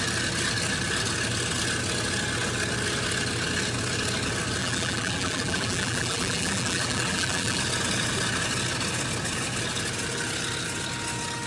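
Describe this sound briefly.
A Boeing B-29 Superfortress's Wright R-3350 eighteen-cylinder radial engine being started.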